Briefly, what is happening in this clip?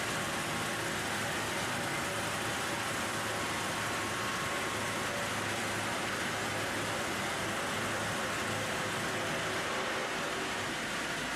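Brenta CD horizontal bandsaw mill running and its band blade sawing lengthwise through a log: a steady, loud machine hum under a dense hiss of cutting.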